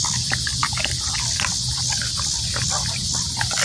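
A German Shepherd chewing and crunching a frozen raw chicken foot: irregular sharp cracks and clicks of teeth on frozen bone and skin.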